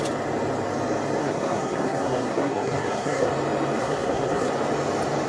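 Hand-held gas torch burning steadily, a continuous rushing hiss with a faint low hum as its flame heats metal scraps in a small steel tray. A brief high clink just after the start.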